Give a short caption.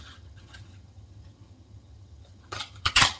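A handheld craft paper punch cutting a stamped strawberry out of cardstock.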